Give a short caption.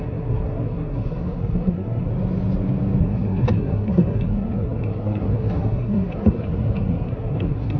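2023 Jeep Compass e-Hybrid driving, its 1.5-litre four-cylinder petrol engine and the road making a steady low rumble and hum.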